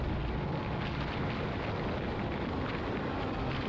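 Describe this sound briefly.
Loud, steady motor vehicle noise: an engine running with a continuous rushing roar, with no clear change in pitch.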